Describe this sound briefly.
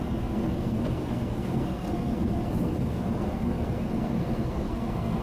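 Interior running sound of a JR East E657 series limited express electric train at speed: a steady rumble of wheels on rail heard inside the passenger car.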